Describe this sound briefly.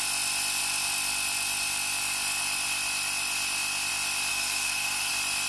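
Workzone Titanium 20 V cordless air compressor switching on abruptly and running steadily with a high whine as it pumps air into a flat car tyre.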